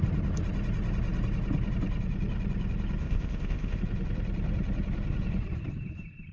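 A small boat's outboard motor running steadily at low speed, pushing the jon boat along, then dying away about five and a half seconds in.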